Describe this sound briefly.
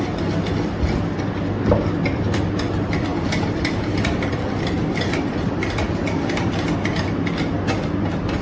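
Utensil stirring a cornflour and black-pepper coating mix in a bowl, a rapid run of clicks and taps against the bowl, over a steady low hum.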